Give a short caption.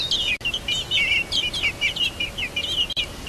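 Fieldfare nestlings begging in the nest.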